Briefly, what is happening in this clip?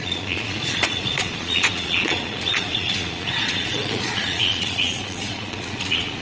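Small birds chirping over and over.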